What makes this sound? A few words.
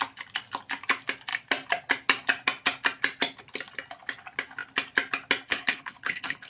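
fork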